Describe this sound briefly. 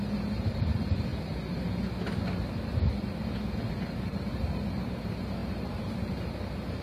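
A tractor engine heard from a distance.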